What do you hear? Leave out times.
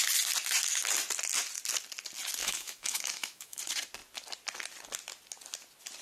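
Plastic booster pack wrapper of Pokémon trading cards crinkling and tearing as it is opened.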